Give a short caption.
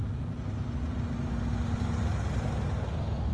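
A line of road vehicles passing. A fire engine goes by early on.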